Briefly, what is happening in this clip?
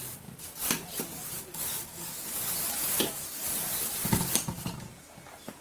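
Lego Technic two-wheeled toy rolling and tumbling across a wooden floor.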